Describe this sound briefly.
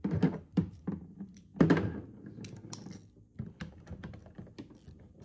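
Metallic clicks and knocks as a nut is worked onto the terminal stud of a GM starter solenoid.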